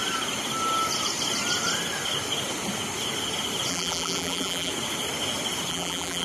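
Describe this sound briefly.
Open-air ambience of birds chirping over a steady high insect drone.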